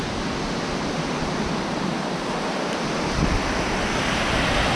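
Ocean surf breaking on a sandy beach, a steady wash of noise, with wind on the microphone and a brief low thump a little over three seconds in.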